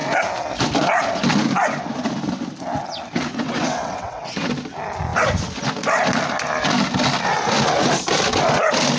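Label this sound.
dog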